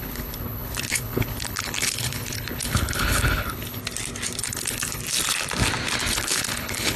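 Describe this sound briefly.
The wrapper of a trading card pack being torn open and crinkled.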